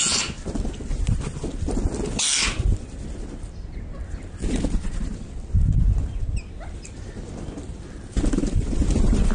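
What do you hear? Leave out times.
Harsh calls from a flock of house crows and rose-ringed parakeets feeding together.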